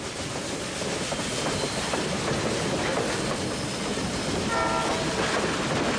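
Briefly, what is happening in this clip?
Passenger cars of a train rolling past at close range: a steady rumble of wheels on rail with clicking over the rail joints.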